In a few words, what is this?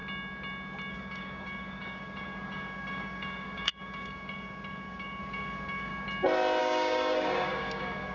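train horn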